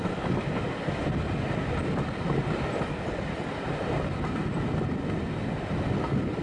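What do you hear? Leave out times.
Class 205 'Thumper' diesel-electric multiple unit heard from a carriage window while on the move: a loud, steady rumble of the train running along the track.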